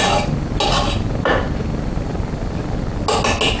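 A spatula scraping and knocking against a stand mixer's metal bowl as dough is scraped down the sides: three sharp knocks in the first second and a half, then a quick run of taps near the end.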